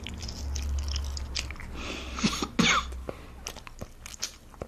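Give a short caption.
Close-miked chewing of soft wurstel (small hot dog sausages), with many small wet mouth clicks and smacks.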